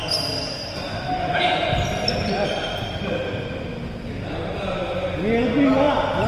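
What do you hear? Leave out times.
A doubles badminton rally: rackets hitting the shuttlecock with repeated sharp cracks and shoes squeaking on the court floor, with players' voices, all echoing in a large hall.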